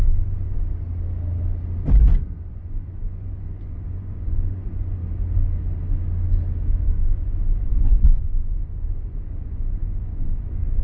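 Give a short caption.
A road vehicle driving along: a steady low rumble of engine and tyres, with a few sharp thumps, about three, spread through.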